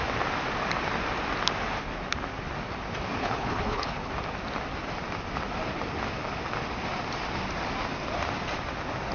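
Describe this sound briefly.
Steady rain falling on a wet city pavement, an even hiss with a few sharp ticks scattered through it.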